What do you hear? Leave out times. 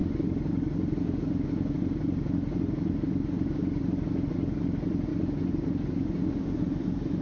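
Car ferry's diesel engine running with a steady low drone as the ship gets under way from the pier.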